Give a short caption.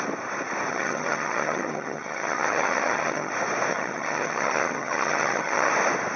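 Motorboats underway: engine noise mixed with rushing water and wind buffeting the microphone.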